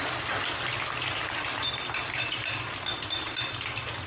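Beaten duck egg sizzling as it hits hot oil in a nonstick frying pan, with chopsticks tapping and scraping on the pan in quick, irregular clicks as the egg is spread out.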